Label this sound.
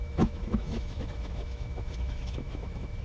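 hand handling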